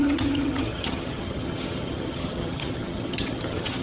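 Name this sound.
plastic sheet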